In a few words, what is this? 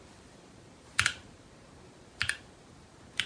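keyboard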